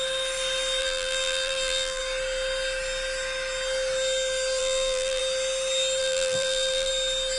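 Portable handheld vacuum cleaner running with a steady whine over the rush of air, sucking at car floor carpet through its crevice nozzle. Near the end it is switched off and the whine falls in pitch as the motor winds down.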